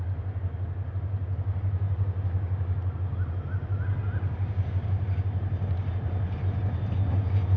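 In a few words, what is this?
diesel locomotive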